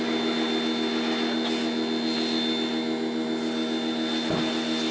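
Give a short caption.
Pressure washer running steadily, its motor and pump giving a constant hum with a high whine, and the jet spraying water onto a car.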